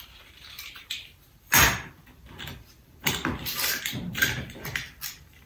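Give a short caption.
Small metal parts of a broken hand tool clicking and rattling as it is worked apart by hand: scattered clicks and quick runs of clicks.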